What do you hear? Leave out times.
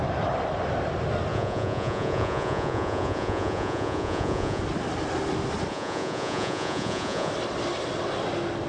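Airbus A330-243F freighter's twin Rolls-Royce Trent 700 turbofans on landing approach, passing low overhead.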